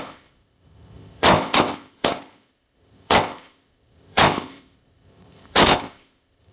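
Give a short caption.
Handgun shots from a line of kneeling shooters firing at will: about two dozen sharp reports at irregular intervals, sometimes two or three in quick succession, each with a brief ring-out.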